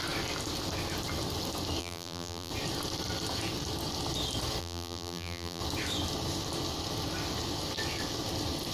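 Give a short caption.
Pot of pork in black sweet rice vinegar sauce simmering: a steady low hiss with scattered small bubbling pops and crackles.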